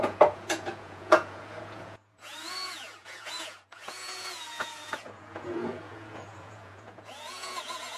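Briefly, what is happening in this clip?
DeWalt cordless drill boring into pine in about ten short bursts. Each time the motor whines up to speed and its pitch sags as the bit bites. A few sharp wooden knocks come between bursts.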